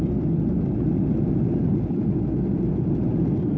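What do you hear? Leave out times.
Steady cabin drone of a Boeing 737 during descent: engine and airflow noise heard from inside the cabin, deep and even, with no change.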